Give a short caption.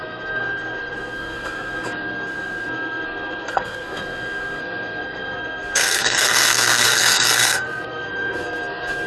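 Arc welder tacking the steel tube frame of a mini bike together.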